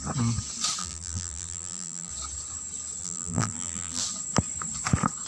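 Steady high-pitched insect drone, with scattered sharp clicks and snaps of brush and twigs in the undergrowth; the loudest is a pair of snaps about four and a half seconds in.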